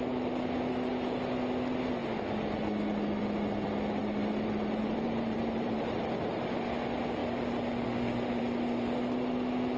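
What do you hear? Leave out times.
Onboard sound of a Carbon-Z Cub RC plane in flight: its electric motor and propeller hum under a heavy rush of air over the camera.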